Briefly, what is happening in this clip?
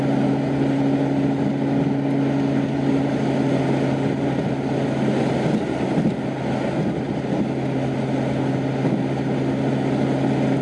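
Car driving at steady speed, heard from inside the cabin: a steady engine hum over tyre and road noise.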